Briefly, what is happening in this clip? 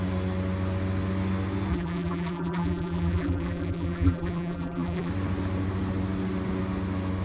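Airboat's engine and air propeller running at speed, one loud steady pitched hum.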